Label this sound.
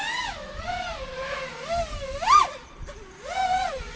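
quadcopter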